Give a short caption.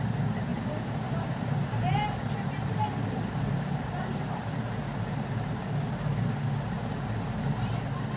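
Steady low background rumble with a few faint, distant voices.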